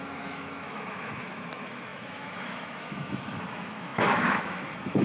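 Hydraulic excavator demolishing a brick building: a steady engine drone, then about four seconds in a sudden loud crash, followed near the end by irregular crunching and crashing as rubble breaks and falls.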